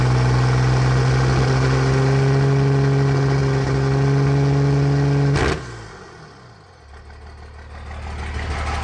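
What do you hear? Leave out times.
Cummins 12-valve 5.9 L inline-six diesel in a Ford F-350 running at idle just after start-up, heard from its exhaust.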